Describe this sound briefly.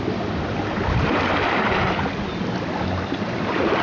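Sea waves washing onto a stony shore.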